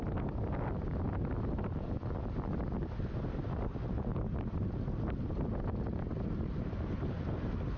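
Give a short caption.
Heavy, steady wind rush on the microphone of a camera riding on a track bike at race speed.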